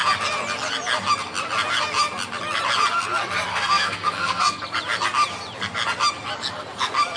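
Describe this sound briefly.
A flock of waterfowl calling, many short calls overlapping one another without a break.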